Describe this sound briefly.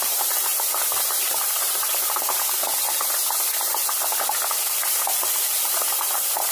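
Thin potato slices deep-frying in hot oil in a pot.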